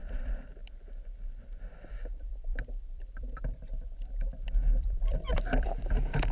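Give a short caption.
Water moving against a camera held underwater.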